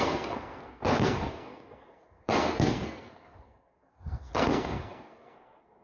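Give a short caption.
Aerial fireworks bursting overhead.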